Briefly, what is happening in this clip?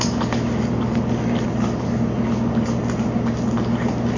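Raccoon crunching and chewing Cheerios, with quick, irregular small crunches throughout. A steady low electrical hum runs underneath.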